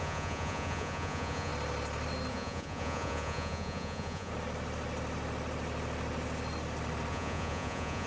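Engine of a rail-mounted hydraulic tie inserter running steadily, with a thin high whine that comes and goes several times.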